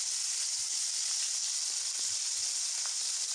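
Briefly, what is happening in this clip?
Sliced onions sizzling steadily in hot mustard oil in a nonstick pan, just after going in.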